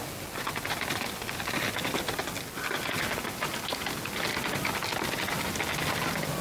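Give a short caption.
Muscovy ducklings' bills pecking rapidly at dry feed in a plastic tub, a faint, fast, uneven patter of clicks.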